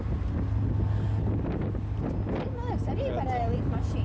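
Wind buffeting the microphone on a ferry's open deck, a steady rushing noise over a constant low rumble. A woman's voice comes in briefly in the second half.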